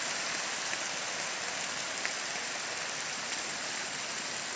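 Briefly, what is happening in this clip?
Steady rain falling on a garden's grass and leaves, an even hiss with a few faint single drop ticks.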